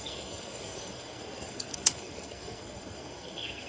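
A cast with a baitcasting rod and reel: a faint high whir just after the start as line pays out, then one sharp click about two seconds in, typical of the reel being engaged after the cast. Under it runs a steady outdoor hiss with a couple of faint bird chirps.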